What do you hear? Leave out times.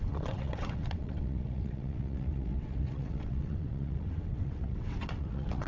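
Steady low room rumble with scattered sharp clicks and knocks from handling at a lectern laptop.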